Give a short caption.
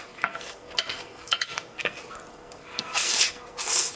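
Close-miked eating sounds: a wooden spoon scraping and clinking on a ceramic plate, with chewing and slurping in quick, irregular strokes. A faint steady hum lies underneath.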